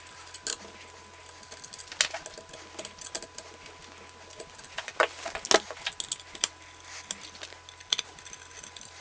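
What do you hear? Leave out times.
Scattered light clicks and taps of a screwdriver working the screws of an AK-105's top handguard, and of the rifle's parts being handled.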